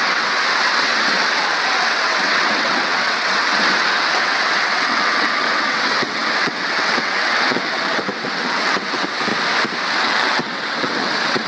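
Fireworks at close range: a loud, steady rushing hiss of spark fountains, with sharp crackles and pops coming thicker from about six seconds in.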